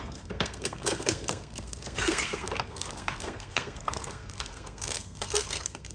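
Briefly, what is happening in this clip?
Kraft paper shopping bag crinkling and paper rustling as stationery is lifted out and handled.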